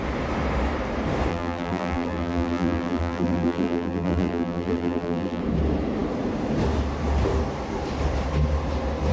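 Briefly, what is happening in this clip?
Moscow metro train running at speed through a tunnel, heard from inside the car: a loud steady rumble of the moving train.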